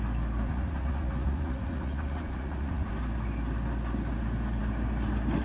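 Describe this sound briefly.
Diesel engines of heavy earthmoving machinery (bulldozer and dump trucks) running steadily.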